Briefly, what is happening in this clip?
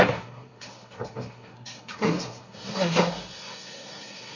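Kitchen clatter of dishes being cleared and rice being fetched: a string of knocks and clunks.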